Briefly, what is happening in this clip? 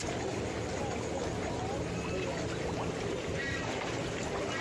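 Steady river ambience around a floating fish-farm cage: water moving against the raft under a low, even hum like a distant boat motor.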